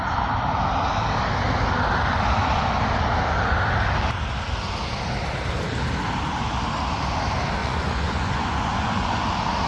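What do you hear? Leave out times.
Jet airliner's engines, a steady rumbling roar with a hiss on top.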